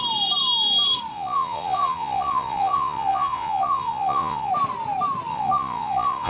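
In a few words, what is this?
siren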